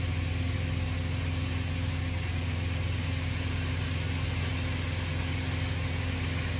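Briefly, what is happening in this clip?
Engine of heavy demolition machinery running steadily.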